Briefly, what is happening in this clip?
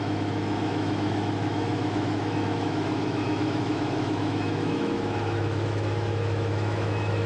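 Zetor tractor's diesel engine running steadily while driving, heard from inside the cab.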